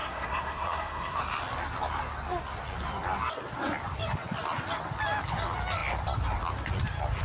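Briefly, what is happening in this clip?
A flock of greater flamingos gabbling and honking continuously, many goose-like calls overlapping.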